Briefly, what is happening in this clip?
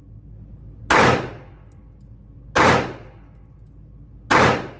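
Kimber Micro 9 9mm micro pistol firing in an indoor range.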